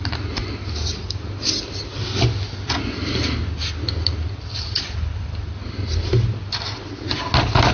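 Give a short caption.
Small fischertechnik plastic parts being handled and slid on a metal axle, giving faint scattered clicks and rubbing.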